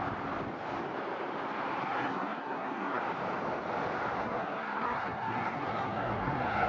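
Steady roar of motorway traffic, tyres on asphalt and engines, as a Volvo FH tipper lorry and cars approach and pass below, swelling slightly near the end.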